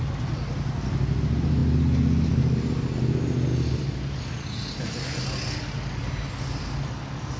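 A motor vehicle's engine running with a steady low hum, growing louder about a second or two in and then easing back.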